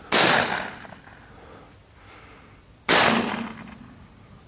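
Two shotgun shots about three seconds apart, each a sharp report with a short decaying tail, fired at a flushed game bird.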